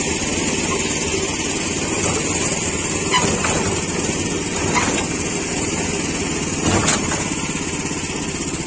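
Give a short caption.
MTZ Belarus walk-behind tractor's engine running steadily while driving along a field track, with a few knocks and rattles over bumps.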